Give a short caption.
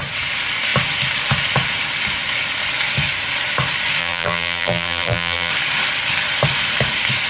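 Minced garlic sizzling in hot oil in a nonstick pan while it is sautéed toward golden brown.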